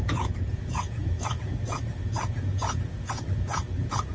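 Sewing scissors snipping through plush cuddle fabric: a faint run of short cuts, about two to three a second.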